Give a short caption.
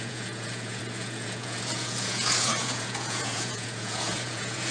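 CoasterDynamix model roller coaster running.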